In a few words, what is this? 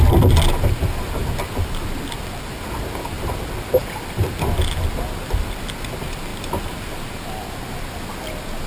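kayak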